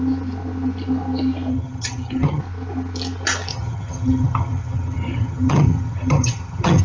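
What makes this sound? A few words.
handling noise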